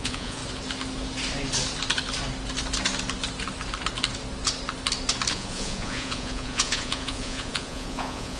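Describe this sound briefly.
Typing on a computer keyboard: a quick, irregular run of keystrokes, with a steady low hum underneath.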